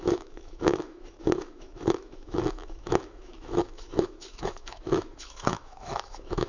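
A person chewing sugar-coated jelly candies close to a clip-on microphone, with a crunch of chewing about twice a second.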